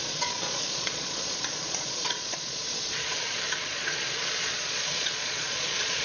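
Pigeon peas (guandules) frying in hot oil and sofrito in a steel pot: a steady sizzle as they are stirred, with a few light clicks of the utensil against the pot.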